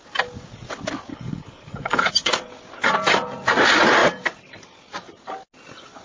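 Steel plate and angle iron knocking and clanking on a steel welding table: a series of sharp metal knocks, some ringing briefly, with a noisier scrape about three and a half seconds in.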